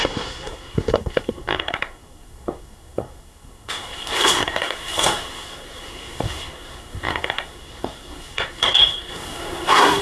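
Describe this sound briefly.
Handling sounds: scattered footsteps and knocks of trail shoes on a stone floor, a nylon jacket and pack rustling.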